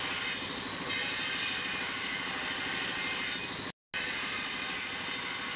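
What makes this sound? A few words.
angle grinder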